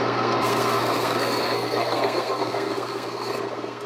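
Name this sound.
table saw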